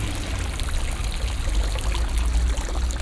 Florac, Place Boyer
The fountain, a truck passing by.